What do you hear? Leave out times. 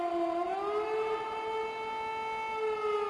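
Air-raid warning siren wailing.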